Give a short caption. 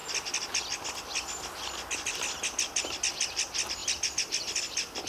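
A bird's rapid chattering call.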